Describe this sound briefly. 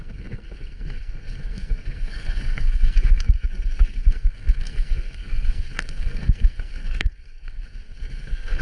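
Downhill mountain bike descending a muddy trail at speed: tyres running over wet dirt, with frequent knocks and rattles from the bike over bumps and wind rumbling on the camera microphone. It starts quietly.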